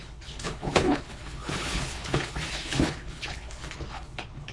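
Cardboard shipping box being opened: packing tape slit with a flathead screwdriver and the flaps pulled back, a scraping tear with knocks about one and three seconds in.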